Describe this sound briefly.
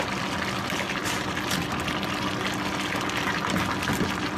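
Coconut-milk sauce simmering and bubbling in a wok, with scattered clicks and knocks as crab shells and a wooden spatula hit the pan. A steady low hum runs underneath.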